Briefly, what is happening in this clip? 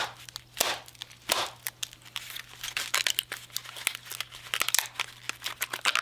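Hard plastic casing of a Dell laptop battery pack cracking and snapping as it is knocked against concrete and pried apart by hand to free the 18650 cells inside.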